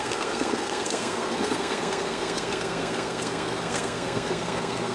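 Steady workshop hiss with a faint low hum, and a few light clicks as plastic packs of fish hooks are handled on a wooden bench.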